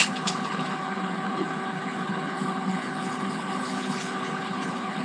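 Steady hum of a running kitchen appliance, with a few light clicks near the start and one near the end.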